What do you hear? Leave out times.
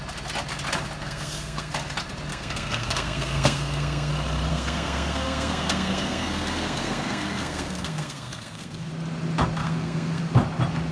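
Freightliner M2 McNeilus rear-load garbage truck's diesel engine running, with bags and trash knocking and clattering as they go into the hopper.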